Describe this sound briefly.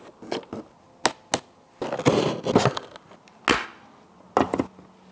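A string of crisp taps, clicks and short scrapes as computer parts are unboxed and fitted: a cardboard motherboard box lid lifted open, a utility knife slitting the seal on a CPU box, and a CPU seated in its motherboard socket. Each sound stands alone, with silence between them.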